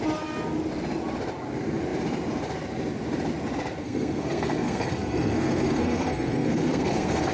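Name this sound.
electric train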